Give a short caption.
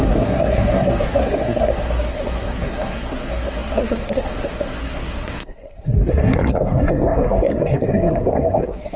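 A scuba diver breathing through a regulator underwater, heard through a GoPro housing.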